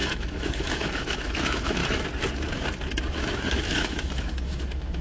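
Paper takeout bag rustling and crinkling as a hand rummages in it to pull out food, a dense crackle of small clicks, over a steady low hum inside the car.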